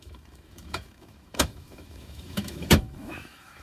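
Low rumbling handling noise inside a vehicle's cabin with four sharp knocks, the loudest about three seconds in.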